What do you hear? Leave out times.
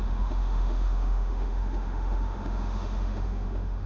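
Car engine running with low road rumble, heard from inside the cabin while driving in traffic.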